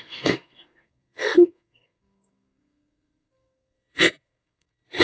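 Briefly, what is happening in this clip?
A woman's short, sharp breaths, four in all with silence between them, as she is on the verge of tears.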